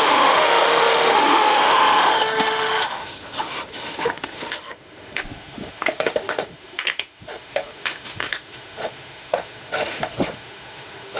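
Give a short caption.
Drill press running an adjustable circle cutter through a wooden board: a steady motor sound with the cutter grinding in the wood.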